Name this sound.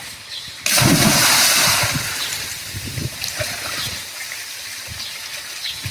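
splash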